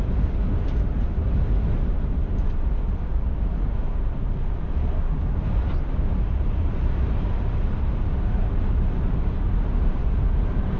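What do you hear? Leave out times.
Cab noise of a Mercedes-Benz Tourismo coach at autobahn cruising speed, heard from the driver's seat: a steady low rumble of engine, drivetrain and tyres on the road.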